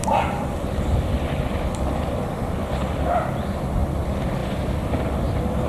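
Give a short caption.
Steady low rumble of wind and the faint drone of distant boat engines.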